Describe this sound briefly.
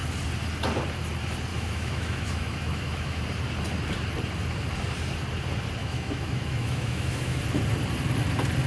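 Pickup truck engine idling, a steady low hum.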